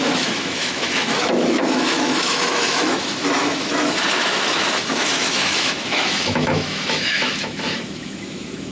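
Water jet from a spray wand hissing and spattering against the metal engine deck and hoses of a John Deere 9500 combine, rising and falling as the spray is swept around, and tailing off near the end.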